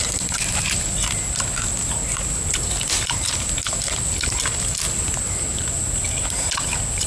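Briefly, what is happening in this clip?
Someone eating grilled chicken off the bone, chewing and biting, with irregular sharp crunches and crackles as the skin and meat are torn from the carcass.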